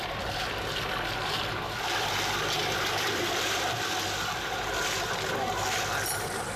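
Whale-watching boat's engine running with a steady low hum, under a constant rush of wind and water.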